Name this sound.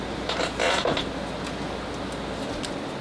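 room tone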